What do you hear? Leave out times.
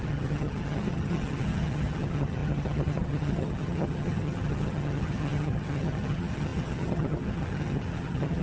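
Steady road noise and engine hum inside a car cruising along a highway, with wind rushing past.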